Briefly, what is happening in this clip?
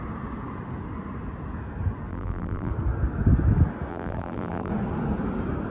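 Street traffic: cars driving past close by over a steady traffic hum.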